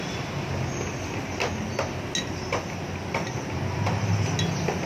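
Potting soil being filled by hand into a glazed ceramic pot: scattered sharp ticks and clicks of grit and fingers against the ceramic, some with a brief ring, over a steady low hum.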